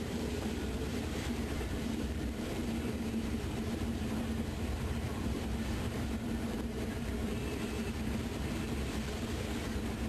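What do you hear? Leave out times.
Diesel locomotive running steadily under way, heard from inside its cab: a constant engine drone over the rumble of the wheels on the rails.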